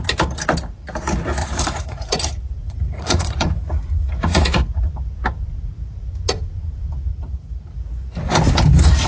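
A key ring jangling and clicking in small bursts as the ignition key is handled. The light metallic jingles and ticks come in scattered clusters and grow busier near the end.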